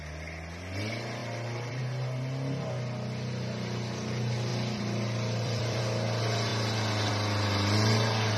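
Pickup truck engine revving under load as it drives through mud, the pitch stepping up about half a second in and the sound growing louder as the truck comes closer.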